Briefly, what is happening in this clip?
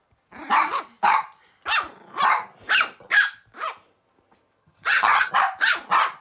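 A puppy yapping in quick runs of short, sharp barks.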